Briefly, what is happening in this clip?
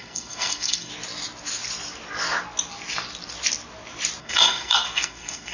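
Gloved hands handling and dismantling a vintage brass blowtorch, with irregular scrapes, clicks and rubbing of glove and metal as the control-valve spindle is unscrewed from the burner body.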